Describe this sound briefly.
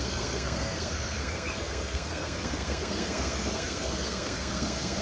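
Steady outdoor background noise: an even hiss over a low, unsteady rumble, with no clear calls or events standing out.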